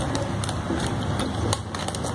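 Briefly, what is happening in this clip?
Handling noise from a purse's plastic-wrapped shoulder strap and metal buckle being worked by hand: rustling and crinkling.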